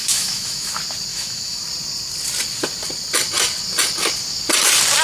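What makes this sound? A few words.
harvesting sickle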